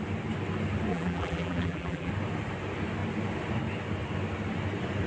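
A loud, steady machine drone with a low hum underneath.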